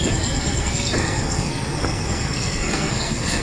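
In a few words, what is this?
cricket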